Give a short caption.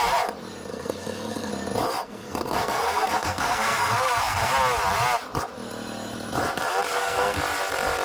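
Homemade engine-driven sawmill running and cutting ulin (Bornean ironwood), its engine note wavering under the load of the cut.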